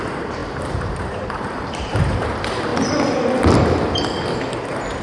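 Table tennis balls knocking against bats and tables in a sports hall, a few scattered sharp clicks with the loudest a little over halfway through.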